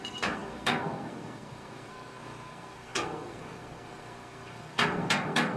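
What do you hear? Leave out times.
A hammer striking steel: eight sharp blows, each with a short ring, coming as two.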